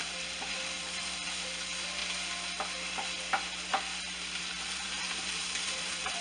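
Chopped onion, celery and green bell pepper sizzling as they sauté in a skillet, stirred with a wooden slotted spoon. The spoon knocks against the pan a few sharp times, mostly about two and a half to three and a half seconds in and once near the end.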